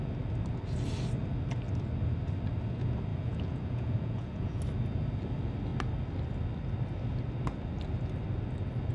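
Someone eating fried noodles with a spoon and fork from a plastic tub: a short slurp about half a second in, soft wet chewing, and a few light clicks of the metal cutlery against the tub, over a steady low room hum.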